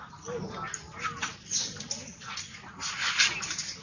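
Young macaques giving short, faint squeaks and whimpers, with bursts of rustling in the dry leaf litter.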